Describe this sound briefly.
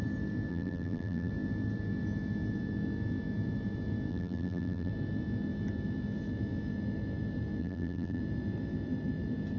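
Jet airliner cabin noise while climbing out after takeoff: a loud, steady engine and airflow rumble with a thin, steady whine on top, heard from inside the cabin.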